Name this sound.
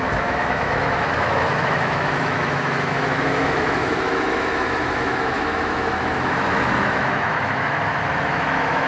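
truck engine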